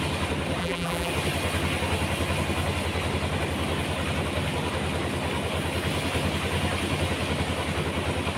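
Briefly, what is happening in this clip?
Large band sawmill running steadily as its blade saws lengthwise through a big rain tree (trembesi) log: a constant low hum with an even sawing hiss over it.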